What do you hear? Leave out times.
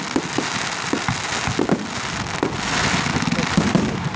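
Aerial fireworks going off in quick, irregular succession: many sharp bangs and pops.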